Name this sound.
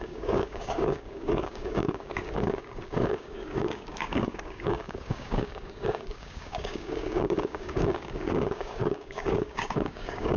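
chewing ice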